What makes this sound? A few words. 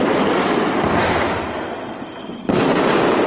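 fireworks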